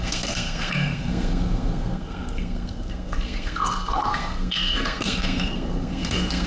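Liquid poured from a bottle into a glass tumbler, with a gurgling glug about four seconds in, followed by a few short clicks.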